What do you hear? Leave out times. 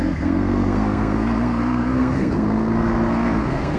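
Motocross dirt bike engine revving hard, its pitch rising and falling again and again with throttle and gear changes.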